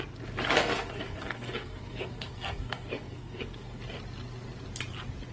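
A person chewing crisp snack chips: a run of small scattered crunches, with one louder crunch about a second in.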